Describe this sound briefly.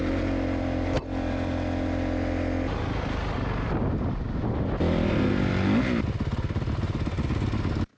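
Dirt bike engine running under way, heard from the rider's seat, its revs rising and falling with the throttle and gear changes.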